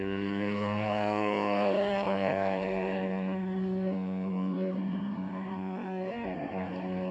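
Engine and propeller of a large Pitts S1 model biplane in flight, a steady droning note. About one and a half seconds in it swells and wavers in pitch as the plane manoeuvres, then holds steady and fades slightly near the end.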